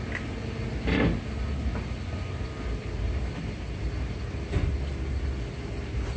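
Steady low rumble with a few light metal knocks and a louder short scrape-clunk about a second in, as a steering knuckle with its brake caliper is fitted onto the outer end of a front CV axle.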